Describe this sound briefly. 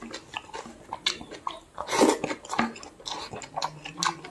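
Close-miked eating by hand: wet chewing and mouth smacks of rice with dal curry, in quick irregular clicks.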